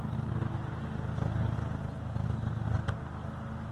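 A car passing on a nearby road, heard as a low steady engine hum. A single short knock about three seconds in.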